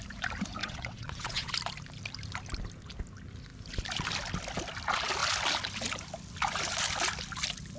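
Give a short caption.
Hands digging and scooping in shallow seawater at a mantis shrimp burrow: irregular bursts of splashing and sloshing water.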